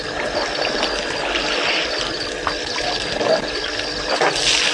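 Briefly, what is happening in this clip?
Elephants drinking at a waterhole.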